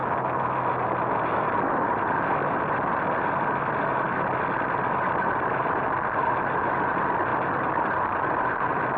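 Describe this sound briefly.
Two-stroke moped engine running at a steady pitch while riding along a gravel road.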